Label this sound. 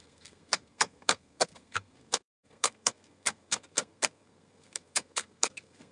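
slime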